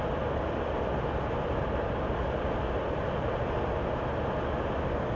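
Steady, unchanging background hiss with a low rumble under it, the noise floor of the narration microphone.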